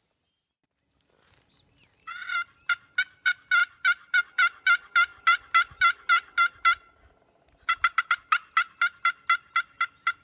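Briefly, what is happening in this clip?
Wooden turkey box call worked by hand, sending out rapid, evenly spaced yelps imitating a hen turkey to draw a gobbler.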